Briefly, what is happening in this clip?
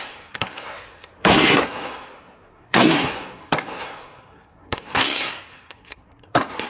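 A string of about fifteen rifle shots, irregularly spaced, some close together in pairs. Each is a sharp crack trailing off in a long echo.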